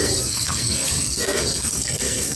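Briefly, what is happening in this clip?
Small fish splashing and wriggling in shallow water trapped behind a net, with faint trickles and drips. A fast, even chirping of insects runs over a steady low rumble.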